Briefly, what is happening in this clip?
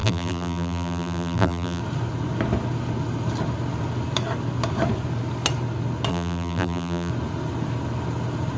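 Stir-frying in a stone-coated pan: a wooden spatula scrapes and taps against the pan in many short clicks over a steady sizzle and low hum.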